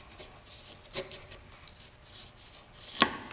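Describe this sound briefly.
A 3/4-inch bench chisel pushed by hand with downward pressure, paring thin shavings from the floor of a shallow groove in a board.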